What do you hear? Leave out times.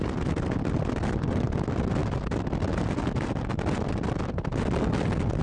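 Strong wind blowing straight across the camera microphone, loud and rumbling, rising and falling in gusts.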